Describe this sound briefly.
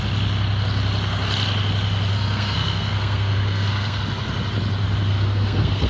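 Diesel locomotive idling in the distance with a steady low drone.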